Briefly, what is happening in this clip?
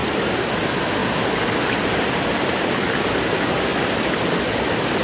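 Steady rushing water, an even unbroken wash of noise with no distinct splashes.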